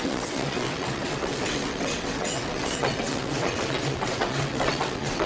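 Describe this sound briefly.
Tender and passenger coaches of a steam excursion train rolling past at close range, the wheels clicking irregularly over the rail joints above a steady rumble.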